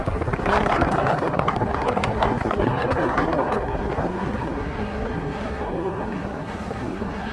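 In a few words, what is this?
locomotive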